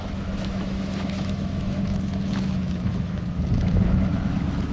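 A Ford pickup's engine running steadily under load as it drags a bundle of logs on a chain, with wind on the microphone.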